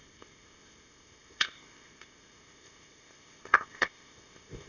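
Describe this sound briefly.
Sharp knocks or slaps.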